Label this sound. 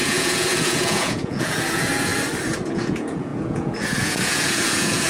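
cordless drill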